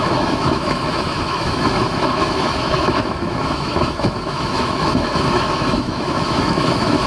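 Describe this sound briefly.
Dog sled running along a trail behind its team: a steady rushing scrape from the moving sled, peppered with small knocks and bumps, with wind on the microphone.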